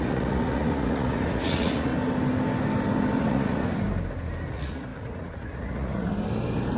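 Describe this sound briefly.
Front-loader garbage truck's diesel engine held at raised revs with a steady whine while its hydraulic arms empty and lower a trash container.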